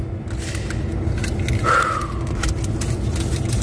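Low steady rumble of a truck idling, heard from inside the cab, with one short higher sound about two seconds in.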